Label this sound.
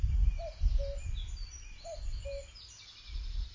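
cuckoo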